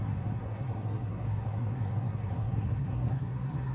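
Scania Citywide LE 12M city bus heard from inside the passenger cabin while driving: a steady low engine drone with tyre and road noise, and a faint steady higher whine over it.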